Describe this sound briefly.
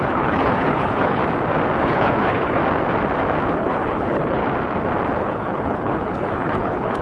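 Steady wind noise buffeting the microphone while riding a mountain bike, mixed with the rumble of the tyres rolling over a dirt track.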